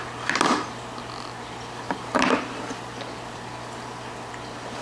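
A baby knocking and clattering a plastic bowl on a high-chair tray: a few short knocks, a cluster about half a second in and another about two and a half seconds in.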